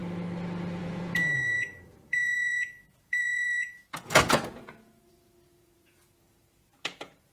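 Microwave oven finishing: its running hum winds down and falls in pitch, then three high beeps about a second apart signal the end of the cycle. A loud clunk follows as the door is popped open, and a couple of light clicks come near the end.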